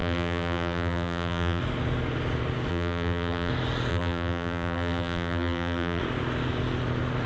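Mercedes-Benz MB Trac tractor's six-cylinder diesel engine running steadily under heavy load as it drags a tractor-pulling sledge.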